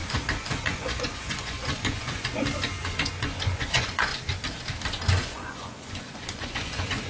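A cat pawing at a glass door, its claws tapping on the glass in quick, irregular clicks, the sharpest about three and a half seconds in, over a steady low hum.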